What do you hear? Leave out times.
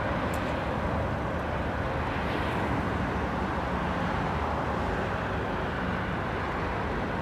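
Steady outdoor road-traffic ambience, an even continuous rumble with no single event standing out.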